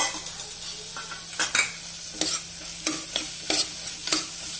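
A spatula scrapes and stirs through frying onion-tomato masala in a pressure cooker, with repeated uneven scrapes over a steady sizzle. The masala is being fried with its freshly added chilli powder and biryani masala until their raw smell is cooked off.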